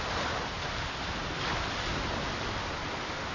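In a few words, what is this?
surf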